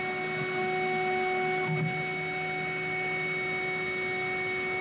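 Home-made CNC router milling isolation traces into a copper-clad circuit board with an engraving bit. A steady high spindle whine runs over the hiss of a vacuum nozzle sucking up the dust. The stepper motors' low humming tones shift briefly about two seconds in as the axes change direction.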